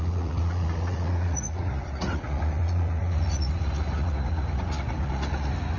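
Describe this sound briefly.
Diesel engine of heavy earthmoving machinery running steadily under load, a deep drone with clanking from the work.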